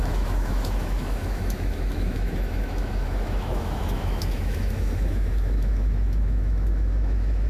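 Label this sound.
diesel locomotive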